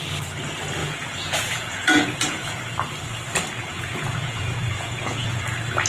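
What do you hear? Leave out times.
Samosa deep-frying in hot oil in an iron kadai, a steady sizzle throughout.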